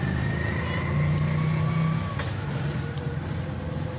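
Motor vehicle engine running, a steady low rumble with a faint thin whine over it for the first couple of seconds.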